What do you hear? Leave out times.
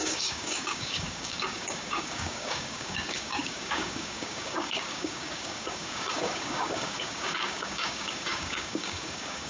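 Soft, close chewing and lip-smacking of a person eating beef and rice by hand, a scatter of small wet clicks and smacks at irregular intervals.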